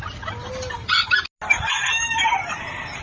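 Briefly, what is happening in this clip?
Chickens clucking and a rooster crowing, with a steady low background rumble.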